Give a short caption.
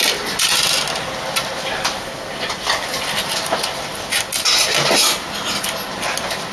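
The shell of a hard-boiled egg crackling and clicking as it is picked off by hand, in several short bursts, with small shell pieces ticking onto a tray.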